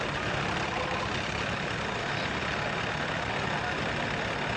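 Diesel tractor engines idling steadily, a dense continuous engine noise with no breaks.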